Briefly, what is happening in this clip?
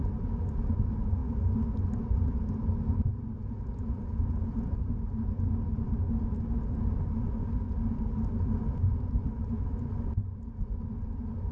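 Wind rumbling on the microphone of a bicycle-mounted camera at about 20 mph, mixed with tyre hiss on wet pavement, over a steady hum.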